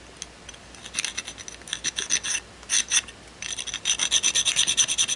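Needle file rasping on a white metal ammo box casting, filing down molded nubs in its feedway track. The strokes come in short quick runs, with a longer, denser run of strokes about three and a half seconds in.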